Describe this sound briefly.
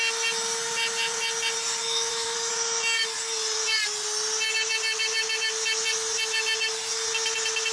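Handheld power engraving tool running with a steady high whine as it cuts a design into polished granite, with repeated bursts of rapid clicking as the bit works the stone.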